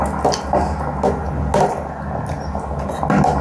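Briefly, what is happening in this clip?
A plastic spoon stirring soup in a stainless-steel electric kettle, giving irregular light clicks and taps against the pot over a steady low hum. Cornflour slurry is being stirred into the boiling stock to thicken it.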